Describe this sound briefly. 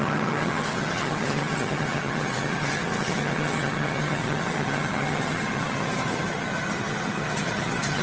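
Bristol VRT double-decker bus engine and drivetrain running as the bus drives, heard from inside the lower-deck saloon.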